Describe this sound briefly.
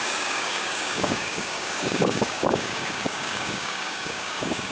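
A motor vehicle passing close by on a narrow street.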